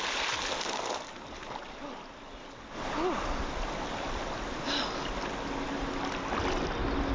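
Splash of a person jumping off a sailboat into the sea, with the water churning for a second or so, then water splashing and lapping as she swims. A low rumble runs under the second half.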